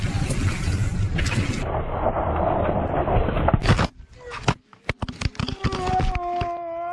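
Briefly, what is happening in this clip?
Mountain bike ridden fast downhill, with steady rushing wind noise on the helmet camera and tyres on dirt.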